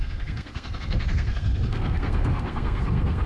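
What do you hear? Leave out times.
LNER Pacific steam locomotive working hard past at speed, its exhaust beats coming as a rapid chuff over a heavy rumble.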